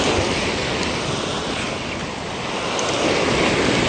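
Surf breaking and washing against a rock ledge: a steady rushing of sea water that eases a little about halfway and builds again.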